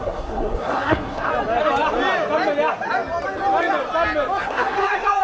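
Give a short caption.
Cageside spectators and cornermen shouting and talking over each other, many voices overlapping at once.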